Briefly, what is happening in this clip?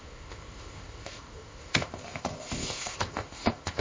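Handling noises: a few scattered clicks.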